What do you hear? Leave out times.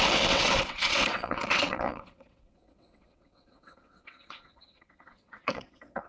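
Sailboat tacking.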